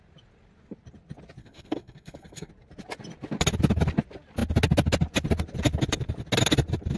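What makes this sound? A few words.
pipe work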